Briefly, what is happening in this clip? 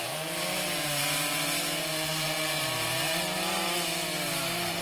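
Chainsaws cutting through large log rounds, the engine pitch dipping as the chain bites into the wood and climbing again as it frees, over and over.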